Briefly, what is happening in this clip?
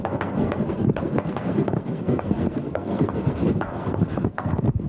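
Chalk writing on a blackboard: a dense run of short scratching and tapping strokes as a sentence is written out.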